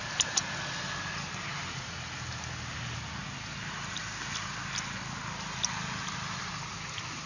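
A steady low motor rumble under an even hiss, with a few sharp clicks.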